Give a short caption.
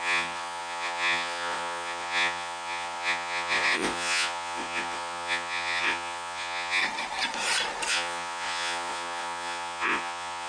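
Short, irregular scraping strokes of a slim steel hand tool on the wooden wedge of a coffin smoother, shaving the spliced repair toward its final taper.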